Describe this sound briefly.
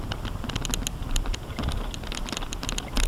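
Mountain bike rattling and clicking over a rough dirt single-track trail: irregular, scattered clicks and rattles of the bike and its parts jolting over the ground.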